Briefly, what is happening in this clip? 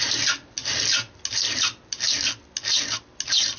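Flat file stroked repeatedly over a saw chain's depth gauge (raker) through a depth-gauge tool.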